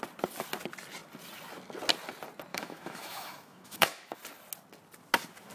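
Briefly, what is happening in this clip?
Composite ice hockey sticks shooting pucks off a shooting pad, over and over: sharp irregular cracks of blades and pucks striking the pad, with the puck-on-pad clatter between shots.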